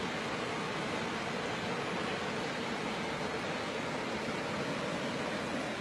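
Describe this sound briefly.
Steady rushing of flowing water at a waterfall, an even, unbroken roar with no distinct splashes.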